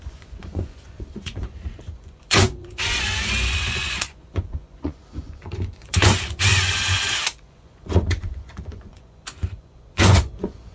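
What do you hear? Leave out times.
Hand tools and parts on a Makita top-handle chainsaw being taken apart.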